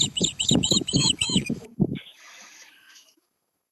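A bird calling in quick repeated high chirps, about four a second, for roughly two seconds. The sound then fades and cuts off to dead silence at an edit.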